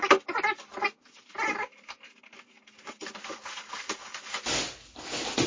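Shiny plastic gift wrapping crinkling and rustling as a present is unwrapped, loudest near the end. A few short voice-like sounds come in the first two seconds.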